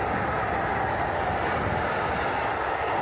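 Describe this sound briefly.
Freight train of tank wagons behind an E486 TRAXX electric locomotive rolling past close by.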